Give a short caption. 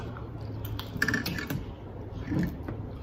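Chewing of tanghulu, candied strawberries in a hard sugar shell.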